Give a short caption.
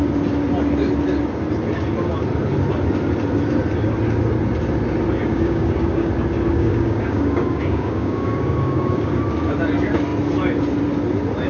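Inside a moving transit bus: the engine and drivetrain run steadily over low road rumble, with a whine whose pitch steps up and down a few times as the bus speeds up and slows.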